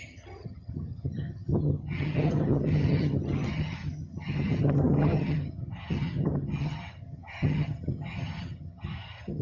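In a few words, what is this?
wind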